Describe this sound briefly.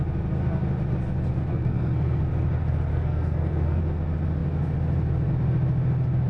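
KiHa 185 series diesel railcar under way, heard from inside the passenger car: a steady low engine drone with running noise.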